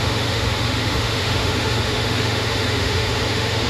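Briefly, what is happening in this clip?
An engine running.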